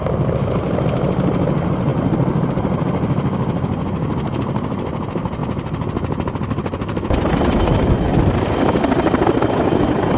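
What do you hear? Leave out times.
Boeing Vertol CH-46 Sea Knight tandem-rotor helicopters running close by: steady rotor and turbine noise.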